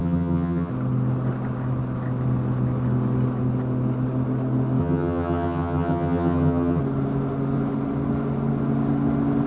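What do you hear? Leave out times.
2019 VW Golf R's turbocharged four-cylinder engine running at a steady engine speed.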